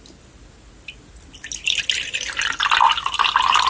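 Drink poured from a glass bottle into a ceramic mug: a few drips about a second in, then a splashing pour that grows louder.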